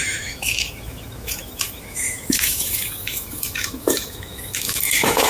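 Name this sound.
handling noise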